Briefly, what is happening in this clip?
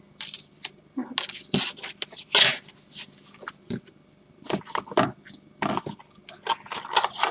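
Stiff oracle cards handled by hand: a scatter of short clicks, taps and scrapes of card against card.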